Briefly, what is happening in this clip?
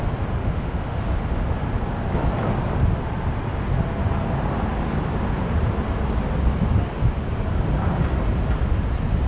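City street traffic heard from a moving car.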